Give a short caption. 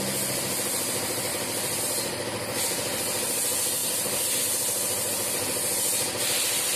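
Hands handling motorcycle wiring: rubbing and pushing cables and a rubber connector cover back into place, over a steady hiss.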